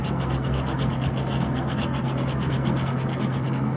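Blue felt-tip marker scratching faintly on paper in quick, repeated short strokes as it colours in, over a low steady hum.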